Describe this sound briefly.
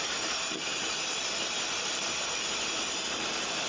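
Oxy-fuel cutting torch on a portable track-cutting machine, its flame running with a loud, steady hiss.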